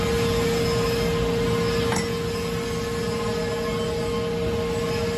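Horizontal metal-cutting band saw running steadily with flood coolant while cutting a metal tube: an even machine noise carrying a steady high tone. There is a single sharp click a little over one and a half seconds in.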